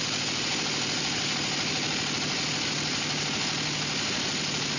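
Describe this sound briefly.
Band sawmill running, its blade cutting through a large gmelina (white teak) log, with the steady drone of the mill's drive underneath.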